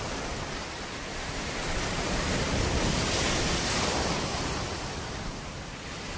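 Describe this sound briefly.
Ocean surf.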